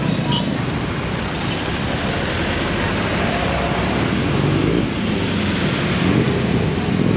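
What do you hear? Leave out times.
Street ambience: steady road traffic of motorcycles, cars and buses, with people's voices in the background.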